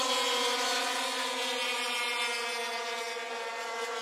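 A pack of racing snowmobiles' two-stroke engines running flat out at high revs, several engine notes overlapping. The pitch drops slightly as the sleds go past, then holds high and steady as they pull away down the straight.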